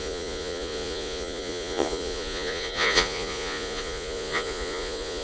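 Steady rushing noise with a constant droning hum inside a burning building, the mixed sound of the structure fire and the firefighting equipment, broken by sharp cracks or knocks about two, three and four and a half seconds in.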